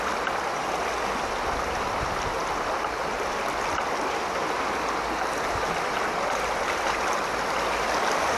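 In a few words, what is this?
floodwater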